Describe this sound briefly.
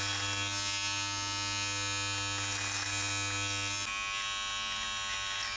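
Electric body-hair trimmer buzzing steadily as it is run up through a beard.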